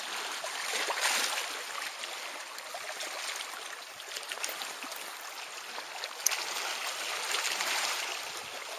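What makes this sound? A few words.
water lapping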